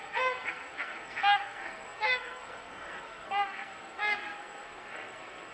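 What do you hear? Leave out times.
Geese honking in a string of short single calls, about nine of them at irregular intervals, over a faint steady hiss.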